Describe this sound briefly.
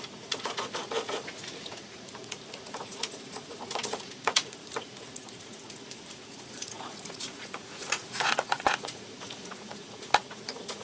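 Greyhound gnawing and crunching a raw meaty bone: irregular cracks, clicks and short crunching bursts as it chews. A faint steady hum sits underneath.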